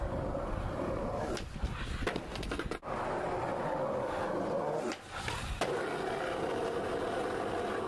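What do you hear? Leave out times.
Skateboard wheels rolling on rough concrete.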